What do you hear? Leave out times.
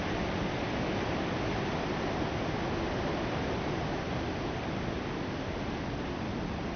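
Heavy thunderstorm rain falling, a loud, steady noise that holds the same throughout.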